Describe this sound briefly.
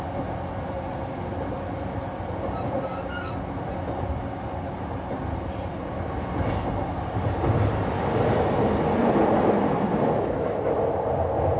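Running sound of a JR East E233-3000 series electric train at speed, heard from on board: a steady rumble of wheels on rail with some clickety-clack.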